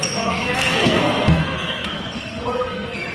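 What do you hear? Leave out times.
Players' voices on court between badminton rallies.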